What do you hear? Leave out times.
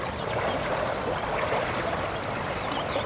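A dense, continuous chorus of many small, distant animal calls.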